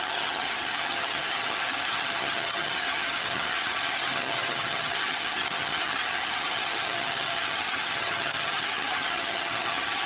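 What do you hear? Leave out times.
Homemade electric coconut grater running steadily, its motor spinning the grating blade while a coconut half is pressed against it: a steady motor hum and whine with the hiss of coconut meat being scraped.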